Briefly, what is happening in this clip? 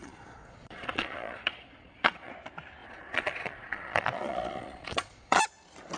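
Skateboards rolling on concrete, with a series of sharp wooden clacks of boards striking the ground.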